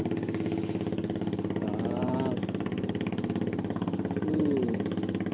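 A small engine running steadily with a fast, even pulse, with a few short rising-and-falling tones over it, about every two seconds.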